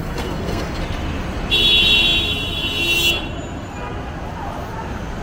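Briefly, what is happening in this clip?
City street traffic with a steady low rumble of passing vehicles.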